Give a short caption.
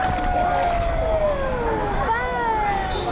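Voices without clear words.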